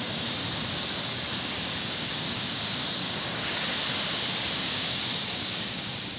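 Heavy ocean surf breaking and washing up a beach: a steady rush of whitewater that fades out just before the end.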